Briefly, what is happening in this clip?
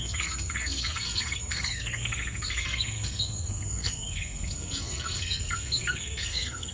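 Many small songbirds chirping and twittering rapidly in a dense, overlapping chorus, over a steady high-pitched whine.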